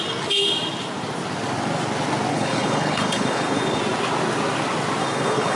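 A vehicle horn honking twice in quick short toots, over steady street traffic noise, with a light clink of tableware a few seconds later.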